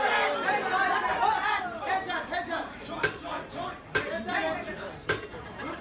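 Voices and chatter from the crowd, with three sharp smacks about a second apart in the second half: boxing gloves landing punches.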